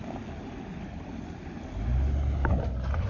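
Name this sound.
SUV engine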